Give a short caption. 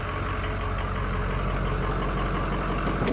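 Ford 6.0 Power Stroke V8 turbo diesel idling steadily.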